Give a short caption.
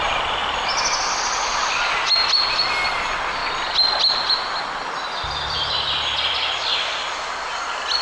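Meerkats chirping.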